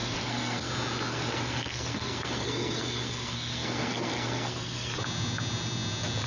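A steady low electrical hum over faint room noise, with a few soft ticks.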